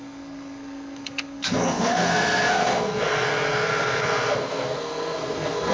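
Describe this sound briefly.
1991 Bridgeport Interact 412X CNC vertical machining center with a steady hum.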